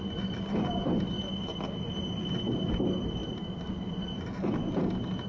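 Fuji Kyuko 8500 series electric train rolling slowly, its wheels knocking over rail joints in pairs, three pairs about two seconds apart, over a steady high tone and a low hum, heard from the driver's cab.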